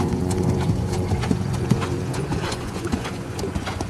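Hoofbeats of a Thoroughbred gelding cantering under a rider on grass and dirt footing, a run of dull knocks.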